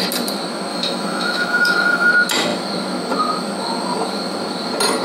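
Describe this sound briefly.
Steel wire and tools clicking and clinking on a homemade steel wire-bending jig as fencing wire is bent around its pins.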